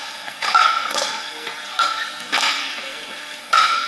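Pickleball rally: paddles hitting a plastic pickleball with sharp, ringing pocks, the three loudest a little over a second apart, with lighter knocks in between. The hits echo in a large indoor court hall.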